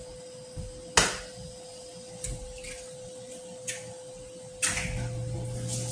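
Covered stainless-steel skillet cooking on an induction cooktop: a thin steady whine, a few sharp metallic clicks with the loudest about half a second in, then a steady low hum with a faint hiss from about four and a half seconds in.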